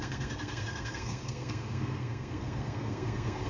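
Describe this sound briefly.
A classic car's engine running with a steady low rumble as the car drives slowly past.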